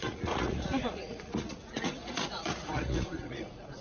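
A handful of sharp knocks and bumps, about five in the first three seconds, under a low murmur of voices.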